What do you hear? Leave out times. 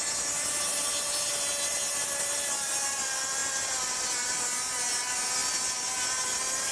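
Makita XGT 40V brushless 7-1/4-inch rear-handle circular saw making a long full-depth rip cut through a board. It runs steadily with a whine that sags slightly under load.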